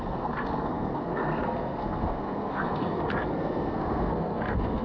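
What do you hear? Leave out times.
Sea water sloshing and lapping against a GoPro held half-submerged at the surface by a swimmer, with scattered small splashes and drips.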